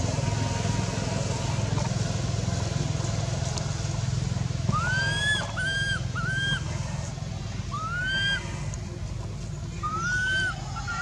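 Infant long-tailed macaque crying: about six short coos, each rising then falling in pitch, three in quick succession about five seconds in, then one more and a final pair, over a steady low rumble.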